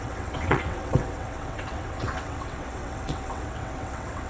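A spoon stirring a thickening oil-and-caustic-soda soap gel in a plastic bucket: near silence with a few faint knocks, the clearest just under a second in.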